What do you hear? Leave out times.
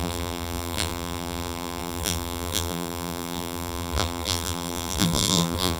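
Small hand tools clicking and scraping against a tablet during a repair.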